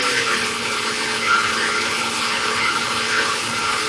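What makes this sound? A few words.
angle grinder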